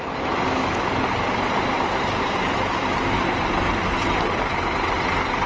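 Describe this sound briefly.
Diesel engine of a Scania-chassis Neobus New Road N10 coach running steadily as the coach drives slowly down the street.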